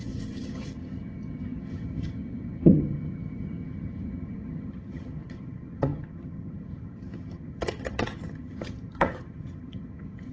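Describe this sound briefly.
Food-preparation handling: scattered clicks, taps and light scrapes of a spatula, spoon and foil-lidded tub against a pan and plate.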